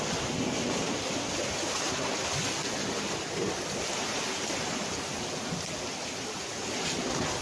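Small waves of a calm sea washing gently on the shore, with some wind on the microphone. A brief louder thump comes near the end.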